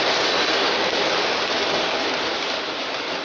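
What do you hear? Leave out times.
Three-rail O-scale model train running along the track.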